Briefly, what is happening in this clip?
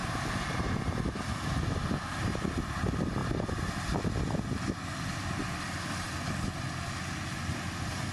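Fendt 942 Vario tractor's six-cylinder diesel engine running steadily under load as it pulls a Massey Ferguson 2290 large square baler through straw windrows, the working baler adding scattered knocks.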